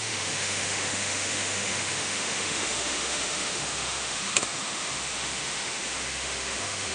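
Steady rush of a creek flowing, with a single sharp click about four seconds in.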